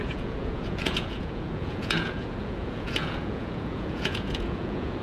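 Steady city street traffic noise, with a light click about once a second over it.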